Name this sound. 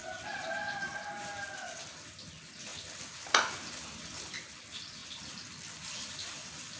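rooster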